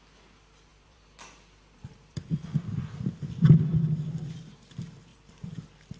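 A cluster of low thumps, knocks and rumbling handling noise from equipment being handled at the keyboard and microphone stand, loudest a little past halfway, with a single click before it and a few lighter knocks near the end.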